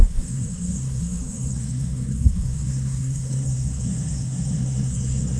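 Rotax 582 two-stroke twin engine of a Chinook Plus 2 ultralight idling steadily. A few thumps come in the first half-second and a single knock about two seconds in.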